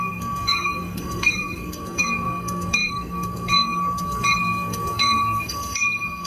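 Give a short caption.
Amtrak train with a Siemens locomotive passing close along a platform, a loud rumble with a high whine that slowly falls.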